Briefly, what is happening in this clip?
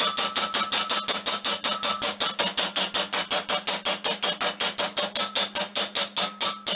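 A Milwaukee M12 Fuel cordless power tool blips briefly.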